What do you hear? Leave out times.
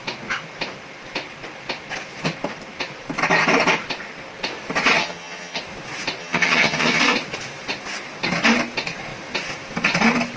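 Hardened steel scribe scratching along steel angle iron in short strokes while it is marked out.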